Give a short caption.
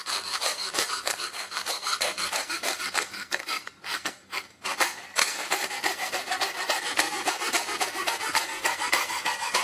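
Jeweler's saw with a very fine blade cutting copper-clad circuit board: rapid back-and-forth strokes.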